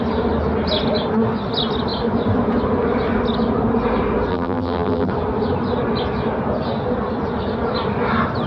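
Honeybees buzzing in a steady hum over an open hive full of bees, with a couple of brief knocks about a second in.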